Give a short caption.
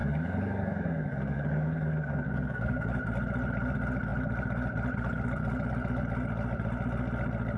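Dodge Challenger engine running steadily at idle.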